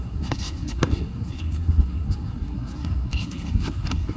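Tennis rally on an outdoor hard court: a string of sharp pops from racket strings hitting the ball and the ball bouncing, spaced roughly a second apart, the loudest about a second in, over a steady low rumble.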